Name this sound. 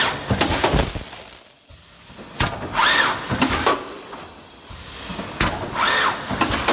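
thermoforming machine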